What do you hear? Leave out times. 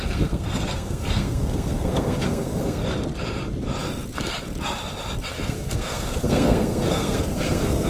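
Wind buffeting the microphone and tyres rolling over a dirt trail as an enduro mountain bike descends singletrack, with frequent short clicks and rattles from the bike over bumps.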